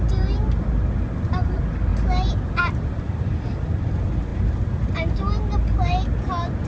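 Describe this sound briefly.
Steady low rumble of a moving car, heard from inside the cabin, with a young girl's voice in short, soft snatches over it.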